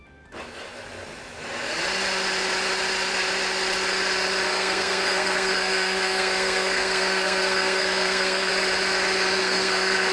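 Countertop blender puréeing avocado, spinach and water into a creamy green smoothie. It starts softly about half a second in and steps up to full speed about two seconds in. It runs steadily with a low hum, then winds down with a falling pitch near the end.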